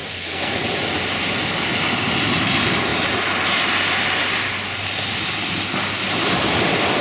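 Black Sea surf: small waves breaking and washing up a pebble beach, a steady rushing sound.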